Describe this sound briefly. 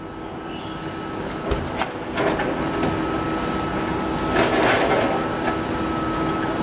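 CFL Stadler KISS double-deck electric train standing at the platform with its onboard equipment humming steadily in several fixed tones.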